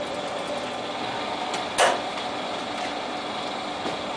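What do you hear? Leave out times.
Small Jet TL-25 turret lathe running with a steady hum and a held whine. Several sharp metal clacks stand out as the turret and chuck are worked by hand.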